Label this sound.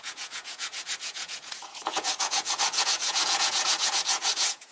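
sandpaper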